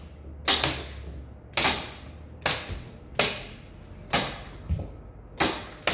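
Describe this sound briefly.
Hand staple guns snapping staples into the wooden edges of a frame to fasten a sheet of hanji paper, two tools working at once.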